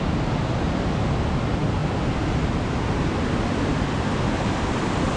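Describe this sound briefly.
Rain-swollen mountain river rushing through rapids below a waterfall: a loud, steady roar of water with no let-up.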